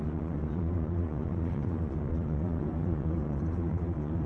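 Tour boat's engine running steadily: a constant low rumble with a steady hum, unchanging throughout.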